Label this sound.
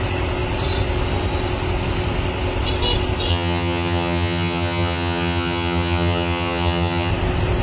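traffic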